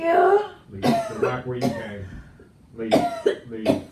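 A person coughing in several short, harsh bursts, about a second in, near two seconds, just after three seconds and near the end, with throat-clearing and voiced sounds between them.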